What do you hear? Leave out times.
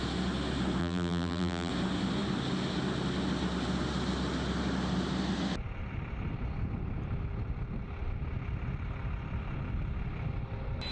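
Steady engine noise from aircraft and ground vehicles on a flight line, with a strong low hum.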